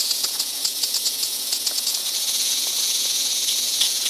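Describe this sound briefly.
Western diamondback rattlesnakes rattling.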